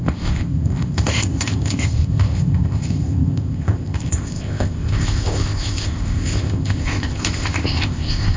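Scattered light clicks and rustles of trading cards and their plastic wrapping being handled on a table, with a pair of scissors picked up and set down. A faint steady hum lies underneath.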